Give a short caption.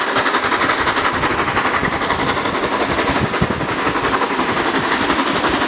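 Harzer Schmalspurbahn narrow-gauge steam locomotive working uphill toward the Brocken, its exhaust a rapid, continuous chuffing that grows a little louder as it approaches.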